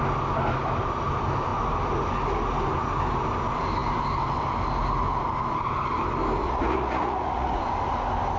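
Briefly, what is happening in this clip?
London Underground Victoria Line train running through the tunnel, heard from inside the carriage: a loud, steady roar of wheels on rail with a constant whine running through it.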